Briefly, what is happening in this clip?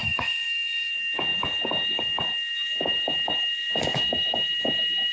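Stylus tapping and scraping on a tablet screen during handwriting: faint short clicks in small irregular clusters. A faint steady high-pitched whine sits underneath.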